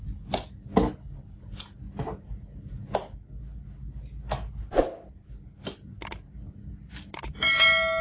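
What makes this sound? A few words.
slime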